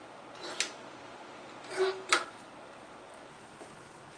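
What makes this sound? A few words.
bar clamp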